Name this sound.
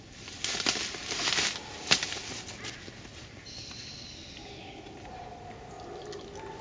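pouring liquid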